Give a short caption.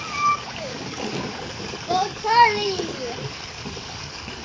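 Pool water splashing and lapping close by, over a steady rush of water pouring off a pool slide.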